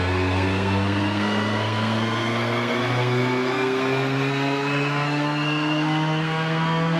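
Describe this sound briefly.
Honda Civic's swapped B18C-R 1.8-litre DOHC VTEC four-cylinder making a full-throttle dyno pull, exhausting through a Spoon N1 axle-back and a test pipe.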